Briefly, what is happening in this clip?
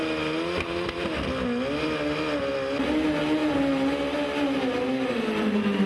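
Motorcycle doing a burnout in a concrete underpass: the engine is held at high revs while the rear tyre spins on the pavement, its pitch wavering.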